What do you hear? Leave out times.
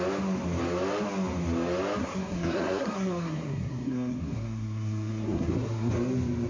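Turbo buggy engine revved hard in quick repeated blips.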